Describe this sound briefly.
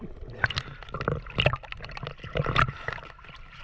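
Underwater sound picked up by a submerged camera.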